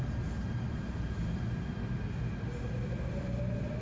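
Seoul Subway Line 3 electric train pulling out of the station: a steady low rumble of wheels and running gear, with the traction motors' whine rising in pitch from about halfway through as the train gathers speed.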